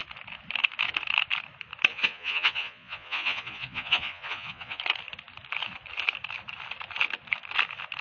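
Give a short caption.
A plastic 3x3 Rubik's Cube being turned by hand: a dense, continuous run of quick plastic clicks and clacks as its layers are rotated.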